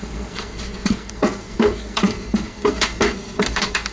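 Split firewood knocking and clattering as pieces are loaded into the fuel tube of a wood gasifier boiler: a run of sharp wooden knocks, about three a second, starting about a second in.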